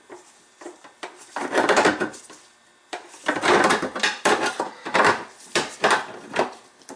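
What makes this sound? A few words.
metal tools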